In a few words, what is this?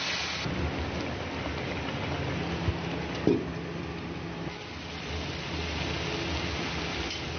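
frying food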